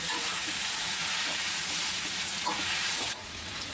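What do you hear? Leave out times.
Stir-fry sizzling in a wok as freshly added napa cabbage, glass noodles and pork are tossed, with a metal spatula scraping and clicking against the pan.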